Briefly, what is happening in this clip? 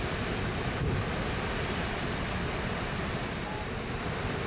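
Steady rush of a large waterfall, with wind buffeting the microphone in irregular low gusts.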